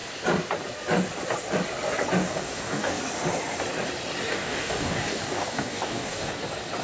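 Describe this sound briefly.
BR Standard Class 7 'Britannia' 70000, a two-cylinder 4-6-2 steam locomotive, starting away.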